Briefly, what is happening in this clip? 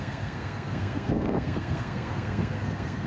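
A double-stack intermodal freight train rolls past at track speed behind Union Pacific EMD SD70-series diesel locomotives.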